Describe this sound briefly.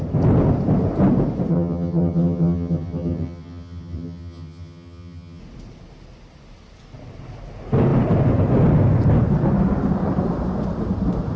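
Thunder: a low, steady rumble that builds.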